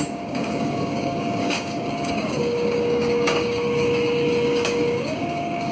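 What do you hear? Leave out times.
Alstom Aptis battery-electric bus on the move, heard from the cab.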